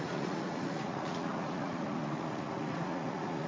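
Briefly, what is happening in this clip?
Steady rushing kitchen background noise.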